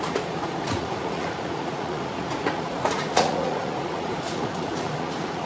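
Steady whir of a large drum fan running, with a few scattered light clicks and knocks, irregularly spaced.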